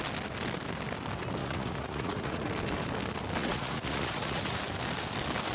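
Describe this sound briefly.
Loud wind buffeting the microphone at the open window of a moving train, a dense, irregular rush of air that drowns out everything else.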